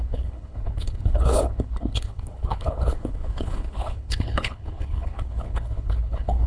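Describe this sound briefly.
Close-miked eating sounds: chewing and slurping spicy instant noodles and broth, with a metal spoon and fork scraping and clicking against the bowl.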